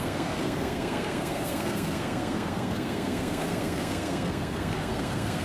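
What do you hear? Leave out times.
Double-stack container train of well cars rolling past close by: steady loud noise of steel wheels on the rails.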